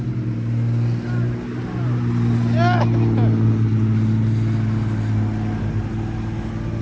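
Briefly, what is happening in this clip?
Heavy-duty pickup truck engines running under load as they tow a line of vehicles through snow.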